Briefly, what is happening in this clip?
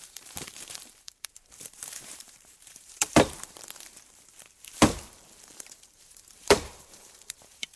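An axe chopping dry, dense deadwood. A few scattered lighter knocks and clicks come first.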